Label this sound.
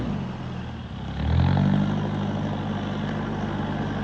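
diesel engine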